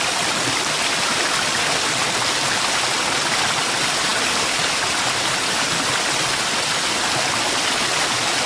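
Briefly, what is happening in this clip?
Waterfall pouring into a pool: a steady, unbroken rush of falling water, more hiss than rumble.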